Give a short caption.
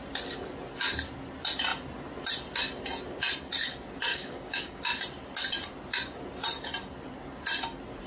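Metal spoon tapping and scraping against a plate, knocking mashed boiled potato off into a wok.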